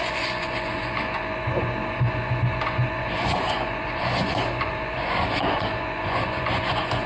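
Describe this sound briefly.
Small kitchen knife slicing an apple on a wooden cutting board.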